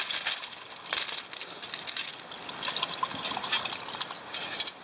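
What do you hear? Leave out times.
Liquid poured from a bottle into a cup, over many small crackles and pops from burning charcoal in a shichirin grill.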